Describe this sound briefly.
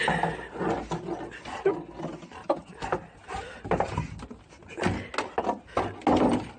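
A dog handling a plastic snow shovel on a snowy wooden deck, with irregular scrapes and hollow knocks of plastic against the boards.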